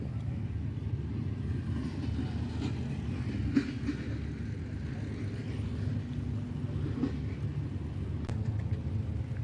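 Steady low rumble of engines running in the background, with one sharp click about three and a half seconds in.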